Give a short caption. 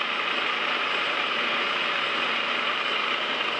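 Metal lathe running with its gear train and lead screw engaged while the threading tool takes a light pass cutting a left-hand modified square thread. A steady mechanical whir and gear noise with no change through the pass.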